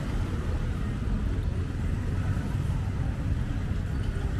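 City street traffic: a steady low rumble of passing vehicles.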